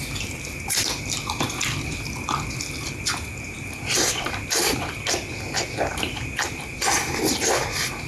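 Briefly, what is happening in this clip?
Close-up chewing and biting of a person eating goat curry meat with rice and noodles by hand: irregular mouth clicks and smacks, a few noticeably louder than the rest.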